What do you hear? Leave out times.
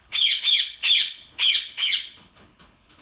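Indian ringneck parakeet squawking.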